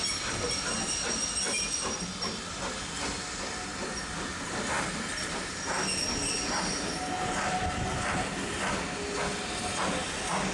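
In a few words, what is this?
steam locomotive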